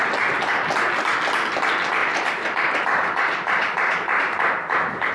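Audience applauding, a quick patter of many hand claps that dies away near the end.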